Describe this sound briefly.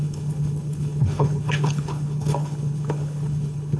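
Scattered crinkles and clicks of plastic shrink wrap being picked at and peeled off a VHS tape case, over a steady low hum.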